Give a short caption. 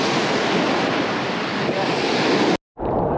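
Ocean surf breaking and washing in around the feet, with wind buffeting the microphone.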